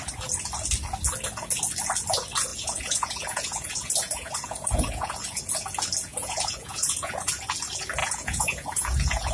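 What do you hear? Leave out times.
Water dripping into a pond in scattered drops, with faint rustling and crackling of dry grass stems being twisted and knotted by hand.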